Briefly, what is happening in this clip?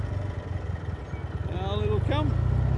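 Engine of a small open vehicle running as it drives slowly across a grass showground.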